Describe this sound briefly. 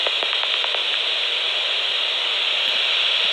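Magenta Bat5 heterodyne bat detector output: a steady hiss with rapid trains of dry clicks from bats' echolocation calls. The clicks come in several bursts.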